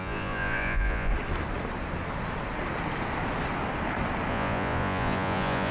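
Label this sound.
street traffic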